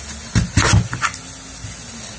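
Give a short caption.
Chicken, peppers and tomatoes sizzling in a frying pan while a spoon stirs them, with a few scraping clicks.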